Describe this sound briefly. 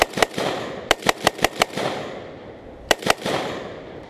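AK-pattern rifles firing repeated quick strings of shots, a few rounds to over a dozen at a time, each string trailing off in echo.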